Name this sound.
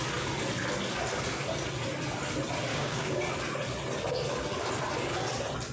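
water pouring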